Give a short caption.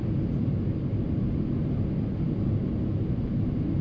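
Steady low rumble inside a jet airliner's cabin on its approach to landing: engine and airflow noise, even throughout.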